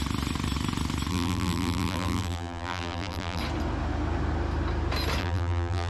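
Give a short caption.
Hydraulic breaker on a Bobcat E26 mini excavator hammering rock, over the steady run of the machine's diesel engine under load. The hammering breaks off briefly a few times and starts again.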